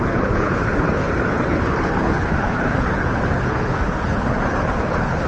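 The Salto de Eyipantla waterfall in heavy flow: a great volume of water falling over a rock ledge and churning in the pool below, a loud, steady rushing noise.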